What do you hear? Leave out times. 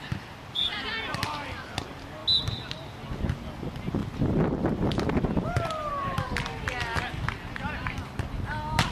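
Volleyball players on a sand court shouting and calling to one another, with sharp slaps of the ball being hit during play.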